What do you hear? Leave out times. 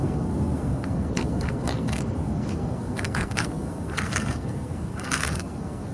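Low rumble of a jet airliner's engines slowly fading away.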